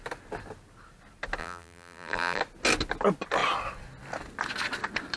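Scattered clicks, knocks and rustling of someone moving about inside a Peugeot 206: the handbrake being released and the person getting out of the car.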